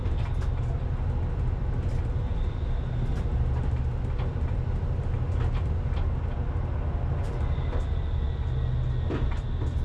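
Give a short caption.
Pragoimex T3R.EV tram running along the track, heard from inside the cab: a steady low rumble with scattered clicks from the wheels and rails. A thin high whine comes and goes.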